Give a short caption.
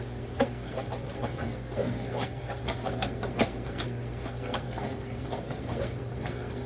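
A spoon stirring a thick mozzarella, egg and cream mixture in a plastic container, making irregular clicks and scrapes against the plastic, over a steady low hum.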